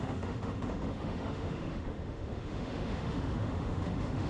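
Empty intermodal well cars of a freight train rolling past close by: a steady, loud rumble of steel wheels on rail, with repeated clicks as the wheels cross rail joints.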